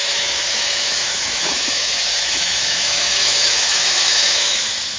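Electric angle grinder running free at full speed off the work, a steady motor whine with a rushing hiss. It cuts off suddenly near the end.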